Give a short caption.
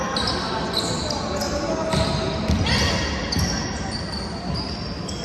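Sounds of a basketball game in an echoing gymnasium: the ball bouncing on the hardwood court amid the general noise of play.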